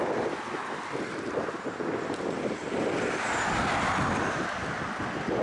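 Wind buffeting the microphone, with a car passing by on the road, loudest about three and a half seconds in.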